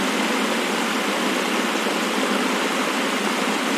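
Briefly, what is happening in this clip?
Pond fountain spraying a jet and a ring of droplets that fall back onto the water: a steady, even splashing hiss that does not change.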